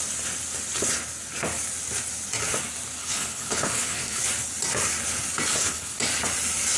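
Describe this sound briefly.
Diced pork for chicharrón sizzling in a stainless-steel pot while being stirred with a wooden spoon, the spoon clicking and scraping against the pot many times.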